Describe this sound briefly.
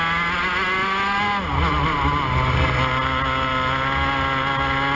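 IAME X30 two-stroke kart engine heard onboard at racing speed.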